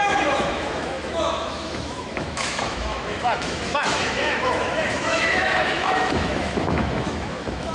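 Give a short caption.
Shouting voices from ringside at a live boxing bout, with several sharp thuds from the ring in between, in a large echoing hall.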